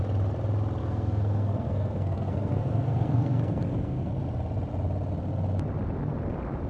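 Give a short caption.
Harley-Davidson V-twin motorcycle engine pulling away from a stop and accelerating.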